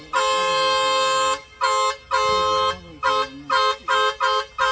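Truck horn honking at a wild elephant standing in the road: one long blast, then about seven short toots in quick succession.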